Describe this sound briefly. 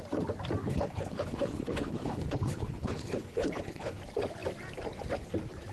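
Water lapping and splashing irregularly against a small boat's hull as it moves along, with wind on the microphone.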